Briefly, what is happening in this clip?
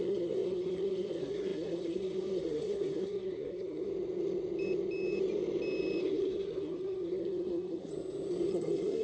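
Radio-controlled 1/14-scale Mercedes-Benz 8x8 truck running loaded, a steady engine-like drone.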